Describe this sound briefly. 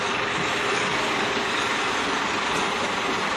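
A vehicle engine running steadily and loud, heard as an even noise, with voices under it.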